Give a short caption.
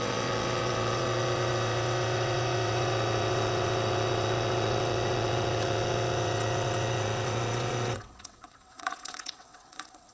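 Nespresso Essenza Mini's 19-bar vibratory pump humming steadily as it forces water through a capsule to brew an espresso shot.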